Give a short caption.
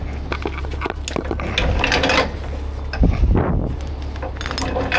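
Steel recovery chain clinking and rattling in irregular bursts as it is handled and rigged, over a steady low hum.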